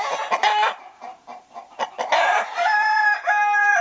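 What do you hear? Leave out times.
Barred Rock rooster clucking repeatedly.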